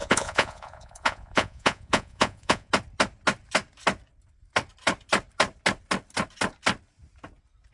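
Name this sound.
spoon and pot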